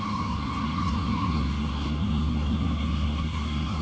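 Running noise inside a Hamburg S-Bahn electric train under way: a steady low rumble with a steady higher hum over it.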